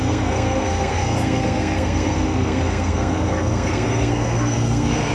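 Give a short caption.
Army helicopter hovering low, its rotor and engine running with a steady, even drone.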